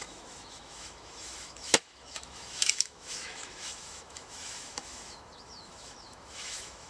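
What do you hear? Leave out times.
Ray Mears bushcraft axe striking and splitting thin sticks of wood.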